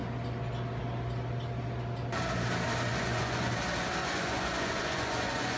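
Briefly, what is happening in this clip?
Sound-equipped model New York Central diesel locomotive running on a layout.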